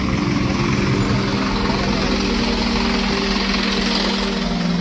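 Parked box delivery truck running close by: a steady engine hum with a constant low drone and no change in pitch.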